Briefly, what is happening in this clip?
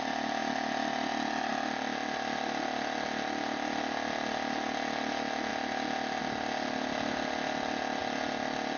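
New HDX F 2.6 single-cylinder four-stroke outboard motor running steadily in a water test barrel on one of its first runs, its propeller churning the water.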